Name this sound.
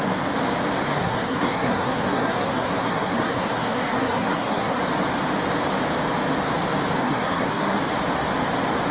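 electric locomotive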